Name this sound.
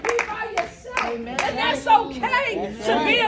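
audience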